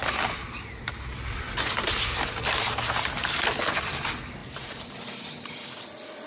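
Paper template rustling and crackling as it is handled and peeled off a textured clay slab, loudest about halfway through, then dying down to faint handling sounds.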